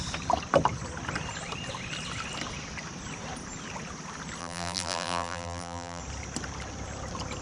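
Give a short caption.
River water lapping against a kayak's hull, with scattered light knocks and clicks.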